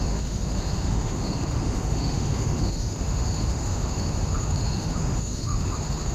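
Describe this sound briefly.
Steady high-pitched insect chorus with a regular pulse, heard through a trail camera's microphone and sped up to double speed.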